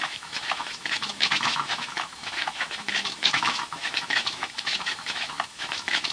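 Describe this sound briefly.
Battery-powered Cat's Meow cat toy running, its motor whirring and the wand beneath it rustling against the nylon skirt.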